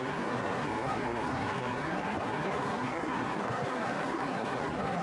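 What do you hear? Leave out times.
Buzzing whine of a Parrot Disco fixed-wing drone's electric motor and propeller in flight, over a rush of air.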